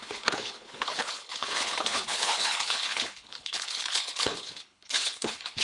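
A small LEGO set's cardboard box being opened by hand and its plastic parts bags crinkling as they are handled, with scattered sharp clicks and knocks. It stops briefly about four and a half seconds in.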